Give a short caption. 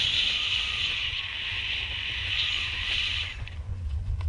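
Wind buffeting a helmet camera's microphone during a descent under an open parachute canopy: a steady low rumble.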